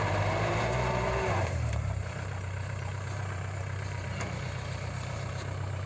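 Diesel engine of a 5018 tractor labouring as it pulls a five-disc plough through the soil, its pitch rising a little. About two seconds in the sound falls away to a quieter, steady engine hum.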